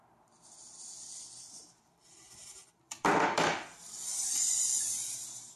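Hobby servo motors of a desktop robot arm whirring in short spells as the arm moves. About three seconds in, the arm jerks violently and its metal bracket parts clatter loudly.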